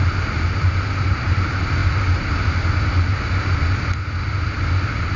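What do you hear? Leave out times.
Motorcycle riding at road speed.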